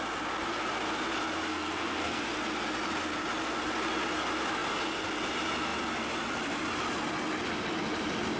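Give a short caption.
Freight train of container wagons passing close by: a steady loud noise of wheels running on the rails.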